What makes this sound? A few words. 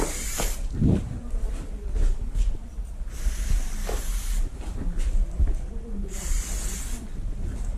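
spray can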